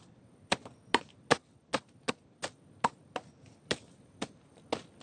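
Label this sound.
machete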